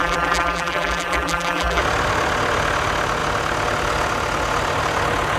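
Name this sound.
tractor engine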